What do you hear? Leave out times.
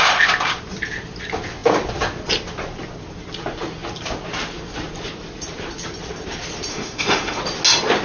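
Close-up table and eating sounds from a person at a meal.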